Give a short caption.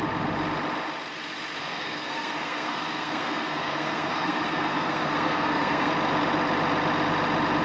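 Heavy diesel truck engines running steadily with a low, even hum.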